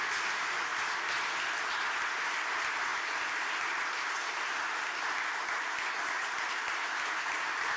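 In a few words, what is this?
audience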